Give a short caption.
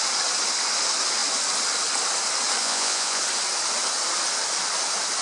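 Shallow rocky stream tumbling over stones and small rapids: a steady rush of running water.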